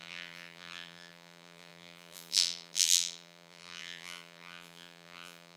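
Budgerigars chattering, with two loud, shrill squawks about two and two and a half seconds in.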